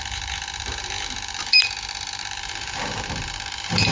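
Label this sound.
click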